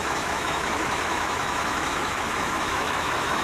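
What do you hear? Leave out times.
Heavy diesel truck engines running as a convoy of ex-military trucks drives slowly past, growing steadily louder as they come closer.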